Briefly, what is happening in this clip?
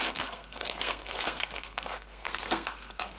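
Metallized plastic Takis chip bag crinkling and crackling irregularly as it is handled and opened.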